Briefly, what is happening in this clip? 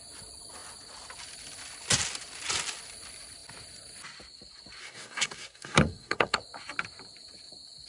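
Insects chirring in a steady, high, even drone, with scattered clicks, taps and rustles of bamboo poles and strips being handled.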